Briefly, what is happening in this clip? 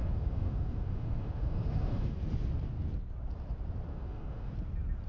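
Wind buffeting the microphone outdoors, a loud steady low rumble, with faint distant voices now and then and two brief clicks.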